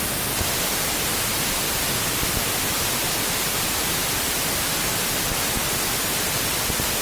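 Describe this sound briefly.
Steady static hiss with no other sound, even and unchanging and strongest in the high end: the noise of a failed camera audio track.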